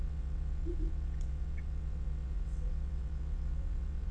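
A steady low hum with a few faint, brief clicks.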